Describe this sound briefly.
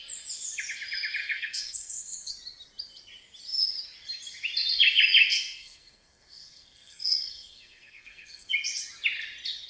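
Songbirds singing: one short high phrase after another, with rapid trills and chirps that overlap at times.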